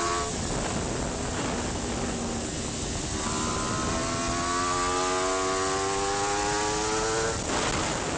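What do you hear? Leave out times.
Aprilia RSV4's V4 engine at full racing effort, heard onboard over wind rush. It revs up in several rising pulls, each cut short and picking up again at a lower pitch as the rider shifts up.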